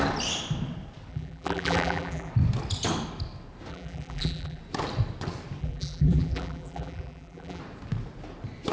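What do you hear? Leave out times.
Squash rally: the ball is struck by rackets and rebounds off the walls and glass of the court. It makes a string of sharp, irregular knocks, some echoing briefly in the hall.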